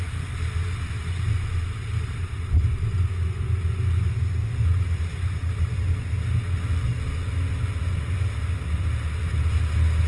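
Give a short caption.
A car driving, heard from a camera mounted outside on its body: a steady rumble of wind and road noise.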